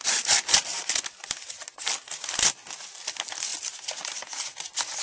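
A USPS Priority Mail envelope crinkling and crackling as it is handled and squeezed by hand, with many sharp crackles, the loudest about two and a half seconds in.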